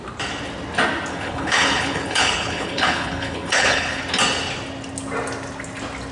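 Hand-pumped hydraulic engine hoist raising an engine on its chain, with a metallic clank at each pump stroke, about eight strokes, roughly three every two seconds.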